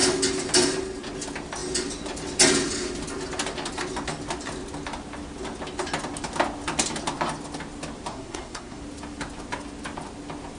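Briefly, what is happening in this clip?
Pet parrots, a red-breasted parakeet and an African grey, making soft low cooing chatter, with a scatter of clicks and a few louder taps of claws and beak on the wire cage as the parakeet climbs down it.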